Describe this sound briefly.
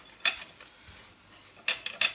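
Kitchen knife and fork cutting through a seared pork joint on a ceramic plate.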